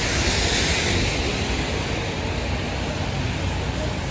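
Traffic on a rain-wet city street: a steady wash of tyre hiss and engine noise over a low rumble, with the hiss swelling and easing in the first two seconds.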